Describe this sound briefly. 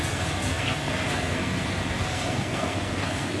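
Steady low background hum and noise.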